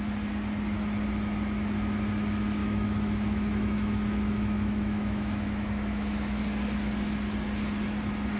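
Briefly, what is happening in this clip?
Steady machine hum with one low, even tone, like a fan or air conditioner running.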